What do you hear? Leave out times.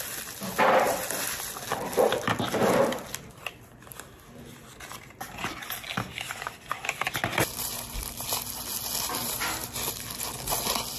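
Clear plastic bubble wrap crinkling and crackling as it is pulled apart and handled, along with cardboard product boxes being handled. The noise comes in irregular spells with sharp crackles, without any steady rhythm.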